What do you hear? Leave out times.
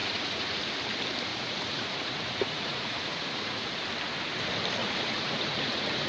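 Shallow rocky stream running over and between boulders: a steady rush of water.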